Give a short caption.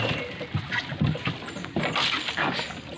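Water splashing and sloshing around a small boat with bamboo outrigger poles, with scattered irregular knocks and taps.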